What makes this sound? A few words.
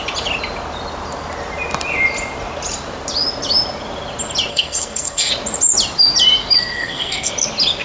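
red-backed shrike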